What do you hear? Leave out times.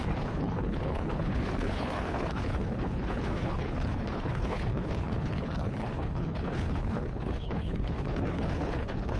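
Steady, loud wind rushing over the microphone of a Hero Honda CBZ 150 motorcycle ridden at cruising speed, with its single-cylinder engine running underneath.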